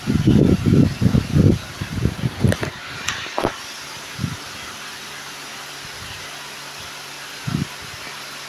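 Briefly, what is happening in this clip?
Irregular low rumbles and bumps of handling noise on a hand-held phone's microphone, while a makeup brush is worked over the cheek.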